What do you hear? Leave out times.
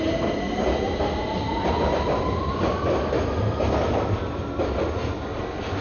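A London Underground tube train pulls out of the platform. Its motor whine rises in pitch as it speeds up, over a low rumble.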